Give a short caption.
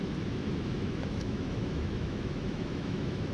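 Steady rushing of river water spilling over a low-head dam, an even noise heaviest in the low end that holds the same level throughout.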